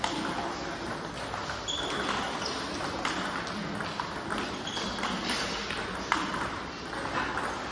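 Table tennis multiball drill: a coach feeding celluloid-type plastic balls in quick succession with a player hitting each one back, a steady run of sharp ball clicks off rackets and table, a few every second.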